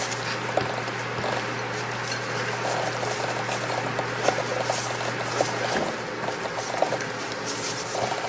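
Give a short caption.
Silicone spatula folding and scraping thick macaron batter against a glass mixing bowl: wet, sticky squishing in irregular strokes with small clicks of the spatula on the glass.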